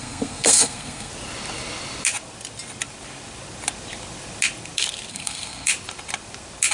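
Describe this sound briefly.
Flush side cutters snipping the excess component leads off the underside of a freshly soldered circuit board: a dozen or so sharp clicks at an irregular pace.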